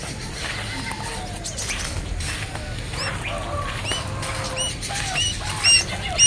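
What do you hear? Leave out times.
Quail chick peeping in short, high chirps.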